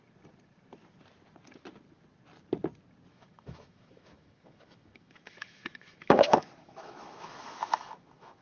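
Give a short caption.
Handling noise from a shrink-wrapped plastic DVD case being moved and set down.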